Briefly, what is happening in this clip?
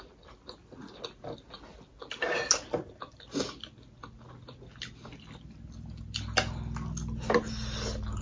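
Close-up chewing and biting of steamed mutton momo dumplings, with wet mouth sounds and scattered short clicks.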